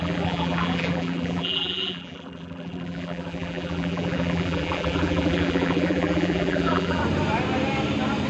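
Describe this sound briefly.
Busy street ambience: many voices talking over vehicle traffic.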